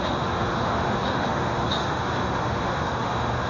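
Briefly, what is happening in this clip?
Steady outdoor background hum and rumble, with a low constant drone.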